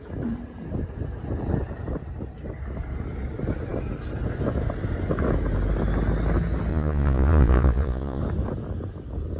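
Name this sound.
vehicle engine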